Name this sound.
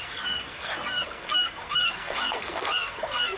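sea waves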